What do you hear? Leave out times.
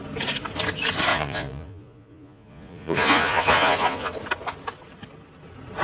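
Objects being crushed under a car tyre: plastic cracking, crunching and scraping in several separate bursts.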